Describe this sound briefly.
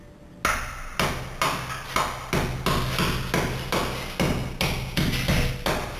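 Ball peen hammer striking a glass block to break it out of its mortar.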